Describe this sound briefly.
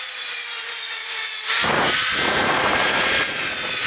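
A high-speed power tool running steadily with a high whine, working on a catalytic converter's seized steel studs.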